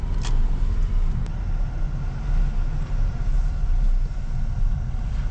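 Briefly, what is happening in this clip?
Car driving, heard from inside the cabin: a steady low rumble of engine and road noise.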